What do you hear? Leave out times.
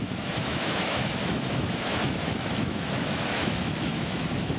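Rough sea surf breaking over a rocky shore ledge and pouring back off the rocks, a continuous rushing roar that swells and washes. Wind buffets the microphone with a low rumble.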